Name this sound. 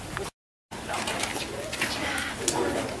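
bird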